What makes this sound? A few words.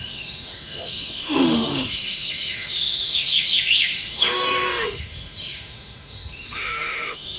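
cattle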